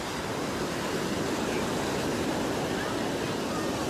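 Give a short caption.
Ocean surf breaking and washing over the shallows in a continuous rush, with wind buffeting the microphone.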